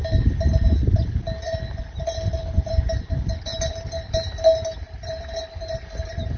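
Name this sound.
livestock bell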